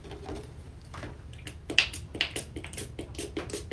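Small pump spray bottle misting water onto a watercolor palette to rewet the dried paints: a quick run of short spritzes, about four or five a second, starting about one and a half seconds in. Before that, faint handling of paper.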